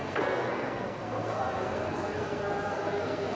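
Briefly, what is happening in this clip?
A table tennis rally in a large hall: the celluloid ball clicking off the bats and table, amid voices around the court.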